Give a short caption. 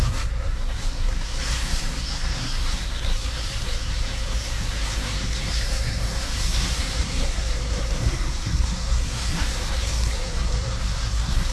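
Toyota pickup truck moving slowly in reverse, a steady low rumble from its engine and tyres heard from inside the cab, with scattered light clicks and knocks.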